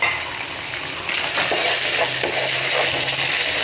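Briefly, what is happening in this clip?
Minced pork sizzling in a frying pan, stirred and scraped round with a wooden spatula in short strokes while a tapioca-starch slurry cooks down and thickens the sauce.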